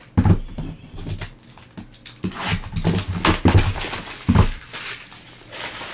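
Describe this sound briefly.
Foil trading card pack being torn open by hand, its wrapper crinkling and rustling in two spells with light knocks of the cards being handled.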